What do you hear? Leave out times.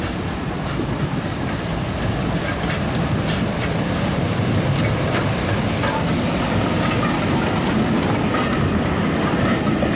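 A British Railways class 03 diesel shunter hauling a train of vintage carriages past at low speed: the engine running under load and the coach wheels clicking over the rail joints.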